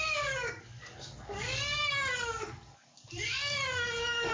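Wet kitten meowing during a bath, scared: three drawn-out meows, each rising then falling in pitch, the last one the longest and sliding slowly downward.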